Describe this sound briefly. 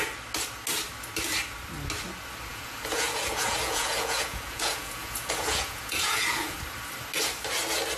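A spoon stirring and scraping through thick sweet and sour sauce with sliced vegetables in a nonstick frying pan, with irregular clicks and knocks of the spoon against the pan.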